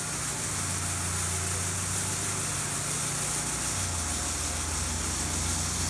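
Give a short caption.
Avant 225 mini articulated loader's engine running while its front angle broom spins and sweeps slush, a steady hum under a brushing hiss. The sound grows gradually louder as the machine approaches.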